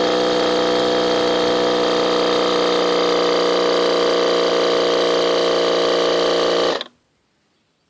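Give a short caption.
Sevylor 12V high-pressure electric air pump running steadily as it inflates a kayak tube, its pitch slowly falling as it slows under the rising pressure.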